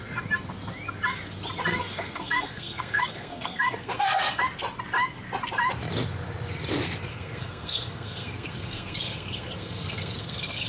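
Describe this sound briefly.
Chickens clucking.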